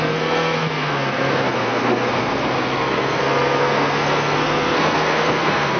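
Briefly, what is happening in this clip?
Mazda MX-5's four-cylinder engine driving on a country road, rising and falling in pitch as it accelerates, over wind and road rush with the roof down.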